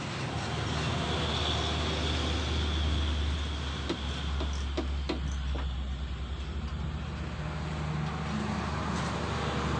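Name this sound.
vehicle rumble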